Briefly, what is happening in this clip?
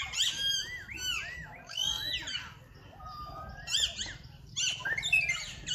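Birds calling in a busy mix of chirps and squawks.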